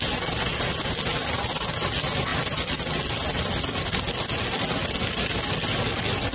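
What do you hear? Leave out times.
Heavy rain falling steadily on wet pavement, drops splashing, with water pouring off a roof edge in streams.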